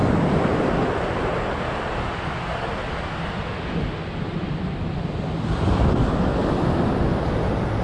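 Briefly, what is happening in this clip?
Ocean surf breaking and washing up a sandy beach, with wind buffeting the microphone.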